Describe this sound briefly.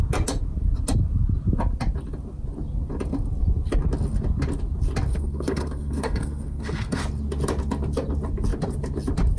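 Hand ratchet clicking in short, irregular strokes as a seat mounting bolt is worked under the seat, with a low steady hum behind it.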